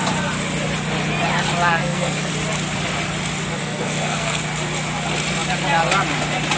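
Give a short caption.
A pump engine runs steadily, feeding fire hoses whose water jets spray with a constant rushing noise. Scattered voices of firefighters and bystanders come and go over it.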